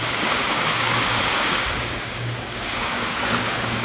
Soundscapes > Nature
I went on a short walk down to the beach around a mile from my house. A plane flies above at the start of the clip. Great audio from iPhone 15 internal mic